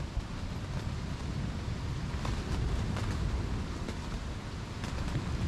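Strong wind and rain battering a tent, heard from inside: a steady low rumble of gusting wind with many sharp taps of rain and flapping fabric, building somewhat near the end.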